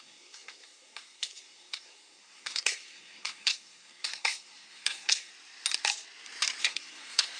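Sharp plastic clacks, about one or two a second, from an inline slalom skater knocking the slalom gate poles on the way through the course. They start faintly and grow louder from about two and a half seconds in, as the skater comes closer.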